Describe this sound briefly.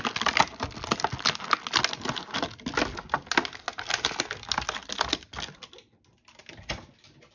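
A thin clear plastic bag around an action figure crinkling and crackling as it is handled and the figure is pulled out.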